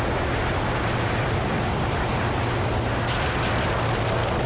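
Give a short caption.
Twin Mercury 225 outboard motors running steadily with the boat under way, a constant low drone, over a steady rush of wind and water.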